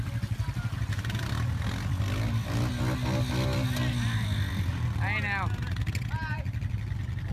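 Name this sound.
ATV engine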